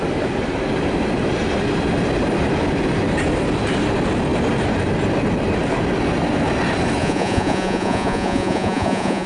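Empty coal hopper cars of a freight train rolling past: a steady, loud rumble of steel wheels on rail.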